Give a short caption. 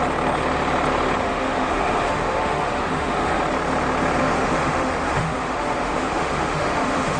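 Double-decker buses' diesel engines running as the buses pull away and drive past.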